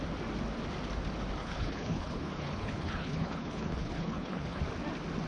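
Steady rushing of a small creek's flowing water, with wind rumbling on the microphone.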